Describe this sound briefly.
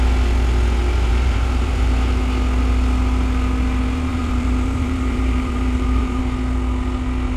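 Loram rail grinding train passing, its diesel engines running as a low rumble with a steady hum, slowly fading.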